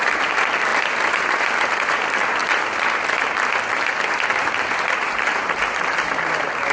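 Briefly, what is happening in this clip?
Large audience applauding: the clapping starts suddenly, holds steady and dense.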